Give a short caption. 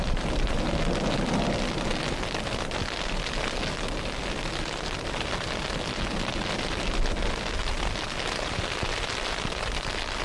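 Steady hiss of heavy rain.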